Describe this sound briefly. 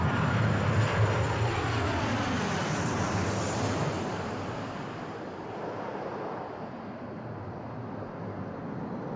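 A Boeing 737 on short final passes low overhead.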